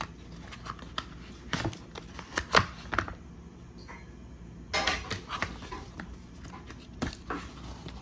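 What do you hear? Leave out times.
Handling noise from unboxing an Apple Watch Ultra Ocean Band.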